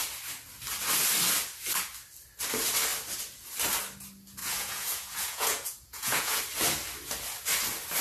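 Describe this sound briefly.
Foam packing wrap being unwound and pulled off a bicycle frame: rustling and crinkling in irregular bursts.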